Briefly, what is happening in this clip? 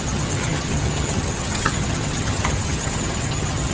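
Steady rain falling, an even hiss with a few faint drop ticks, over a constant high-pitched trill of crickets.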